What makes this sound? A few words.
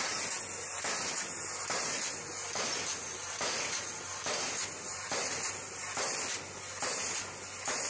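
pile driver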